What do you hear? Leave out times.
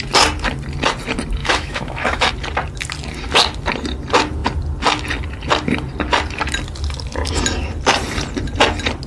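Close-miked eating of enoki mushrooms in a wet, saucy dressing: irregular slurps and chewing, with occasional clicks of chopsticks against a glass bowl.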